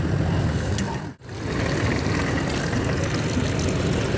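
Egg omelettes sizzling in small pans on a street-stall stove, over a steady low engine-like rumble. There is a click about a second in, and the sound drops out briefly just after it.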